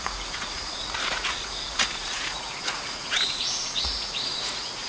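Slow footsteps of robed Shinto priests scuffing across sandy, gravelly ground, over a faint steady insect trill. A few short high chirps come about three and a half seconds in.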